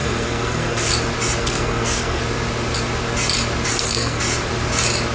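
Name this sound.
spray paint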